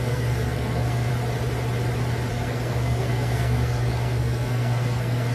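Steady low machine hum with a faint even hiss.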